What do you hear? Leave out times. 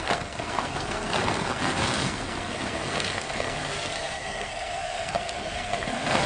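Small electric rotisserie motor running with a steady whine as it turns a spit loaded with a whole lamb, with light mechanical clicking.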